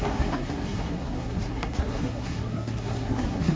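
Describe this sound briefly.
1989 Jeep Cherokee's engine, heard inside the cabin, running at low speed under load, its pitch rising and falling with the throttle. Frequent short knocks and rattles come through as the Jeep crawls over rocks in a shallow creek bed.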